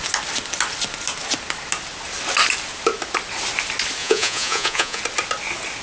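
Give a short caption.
Handling noise from a camera held close.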